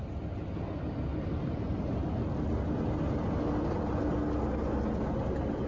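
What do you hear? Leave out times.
A Class 47 diesel locomotive passing close by at the rear of a train over a steady rumble of wheels on the rails.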